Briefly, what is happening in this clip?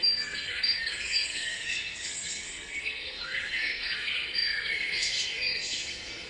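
A chorus of songbirds chirping and trilling, many short overlapping calls.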